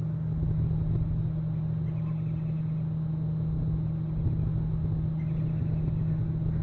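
Steady loud rumble with a constant low hum, the wind and line noise of an outdoor wildlife camera's microphone. Three faint short runs of high notes come through it, about three seconds apart.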